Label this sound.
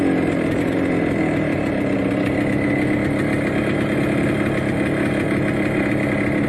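motorcycle engine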